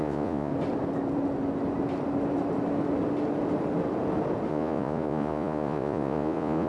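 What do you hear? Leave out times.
Sport motorcycle engine running at a steady highway cruise, its note rising slowly as the bike gradually gains speed. It is mixed with a dense rush of wind and road noise.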